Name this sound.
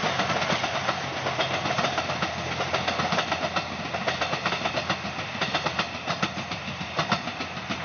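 steam locomotive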